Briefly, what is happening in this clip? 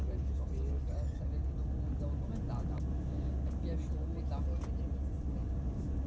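Cabin noise of an ETR 460 electric tilting train running at speed: a steady, loud low rumble from the running gear and the rails. Voices are heard briefly now and then over it.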